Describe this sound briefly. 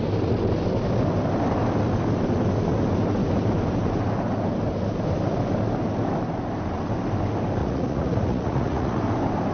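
Airflow rushing over the microphone in flight on a tandem hang glider.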